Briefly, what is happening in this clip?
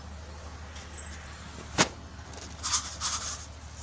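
Light clicks and clinks of kitchen utensils being handled over a steady low hum.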